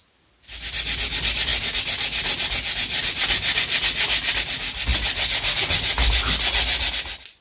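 Sanding on the planked wooden hull of a ship model, a steady rasping with a fast, even pulse of about seven strokes a second. It starts about a second in and stops near the end, as the hull is prepared for painting.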